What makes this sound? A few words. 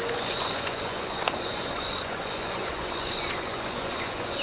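insects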